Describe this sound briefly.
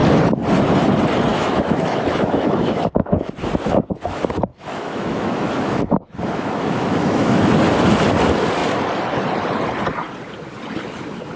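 River whitewater rushing loudly around a small boat running a rapid.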